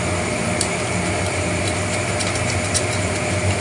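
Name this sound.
plastic parts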